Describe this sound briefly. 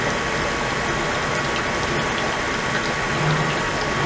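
Ultrasonic cleaning tank running with water pouring in from a hose: a steady rush of churning water, with two thin, steady high whining tones over it.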